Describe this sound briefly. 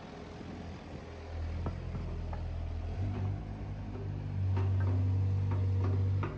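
Kubota U55-4 mini excavator's diesel engine running under working load, its note rising and falling as the hydraulics work.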